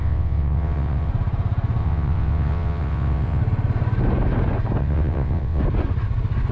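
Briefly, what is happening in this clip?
Motorcycle engine running steadily while being ridden at cruising speed, heard from on the bike, with a rapid, even engine beat.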